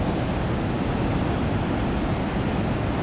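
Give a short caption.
Steady, loud rush of water from Sunwapta Falls, a large glacier-fed waterfall plunging into a rock gorge.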